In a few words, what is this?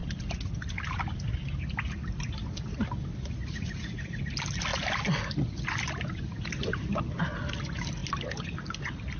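water splashing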